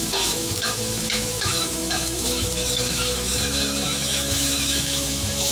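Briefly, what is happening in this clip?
Diced onions and garlic sizzling in butter in a stainless steel sauté pan, stirred with metal tongs that click against the pan several times.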